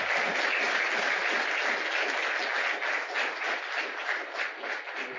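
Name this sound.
audience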